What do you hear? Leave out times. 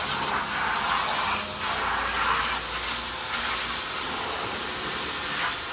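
Pressure washer water jet hissing steadily as it sprays and rinses wash foam off a bare car body's floor pan.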